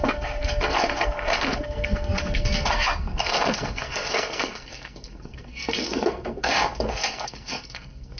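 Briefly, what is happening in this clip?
A steel shovel digging into a pile of crushed stone and tipping the loads into a wheelbarrow: irregular crunching scoops and stones clattering into the barrow.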